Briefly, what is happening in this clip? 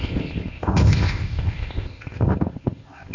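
Truck-mounted howitzers firing: three heavy shots, each trailing off in a long low rumble.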